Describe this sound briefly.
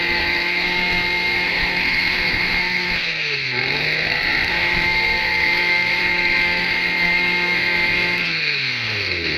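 Small two-stroke brushcutter engine, a Maru 20 of 20cc, on a test run.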